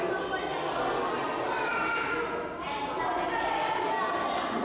Soundscapes > Indoors
3 - Crianças conversando nos corredores da escola - Kids talking on school corridors (brazilian portuguese)
Áudio gravado no Colégio Objetivo de Botafogo, na cidade do Rio de Janeiro (Rua Álvaro Ramos, n° 441) no dia 6 de outubro de 2022. Gravação originalmente feita para o documentário "Amaro: O Colégio da Memória", sobre o vizinho Colégio Santo Amaro, que fechou durante a pandemia. Vozerio de crianças conversando, indo para o recreio, jogando futebol, brincando, relativamente próximas do microfone, bastante eco. Vozes de adultos são ouvidas ocasionalmente. Foi utilizado o gravador Zoom H1N. Ao final do áudio, digo que as crianças estavam lanchando, no andar de baixo da escola. // Audio recorded at the Objetivo School in the Botafogo neighborhood, in Rio de Janeiro, on the october 6th, 2022. Recording originally made for the brazilian documentary feature film "Amaro: The School in Our Memory", which tells the story of the Santo Amaro School, also located in Botafogo, but closed during the pandemic.